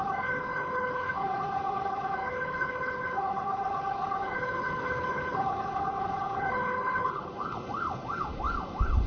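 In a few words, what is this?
siren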